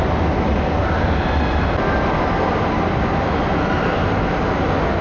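Steady low rumble with an even background din, the ambient noise of a large indoor mall space.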